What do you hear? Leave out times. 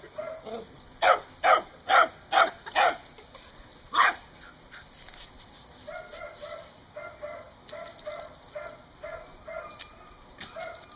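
Vizsla dogs barking.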